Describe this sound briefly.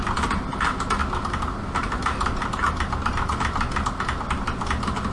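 Computer keyboard keys tapped rapidly and repeatedly, a steady run of quick key clicks: arrow-key and frame-step presses used to nudge a keyframed joint frame by frame.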